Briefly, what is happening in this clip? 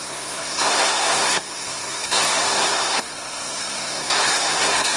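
Air carbon arc gouging on a 1-inch steel plate: the carbon electrode's arc crackling under the hissing compressed-air jet as it blows molten metal out of the groove. It goes in stop-start bursts, first rapid short strikes.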